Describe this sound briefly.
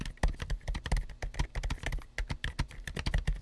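Mechanical keyboard typing.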